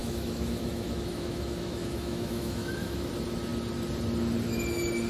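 Hydraulic scrap metal baler running: a steady mechanical drone with a steady two-note hum from its hydraulic pump, the hum growing a little louder about four and a half seconds in.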